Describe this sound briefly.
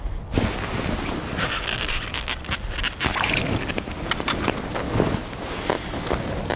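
Close rustling and scraping of winter clothing against the microphone, with many small knocks and clicks.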